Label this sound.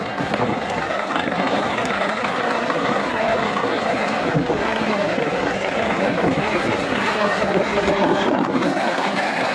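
tractor engine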